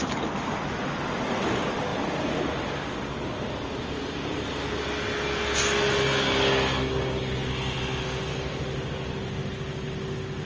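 A motor vehicle's engine hum over a steady background rush, swelling about five and a half seconds in and then holding a steady drone.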